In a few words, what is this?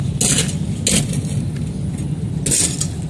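hand tool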